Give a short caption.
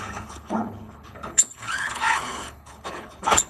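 Portable sheet-metal brake being worked on a painted metal sheet: a string of metallic clanks and clacks from the brake's clamp and bending handle, the sharpest two with a brief high ring, and the sheet rattling and flexing between them.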